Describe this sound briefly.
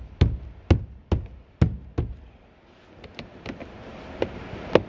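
Plastic interior trim and clips being knocked into place by hand under a car's rear package shelf.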